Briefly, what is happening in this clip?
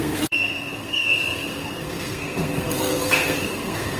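Factory-floor noise of running plastic injection moulding machines.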